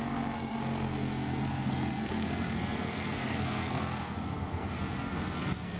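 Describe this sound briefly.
A pack of street stock race cars lapping a dirt oval, their engines making a loud, continuous drone. The pitch rises and falls as the cars accelerate down the straights and lift for the turns.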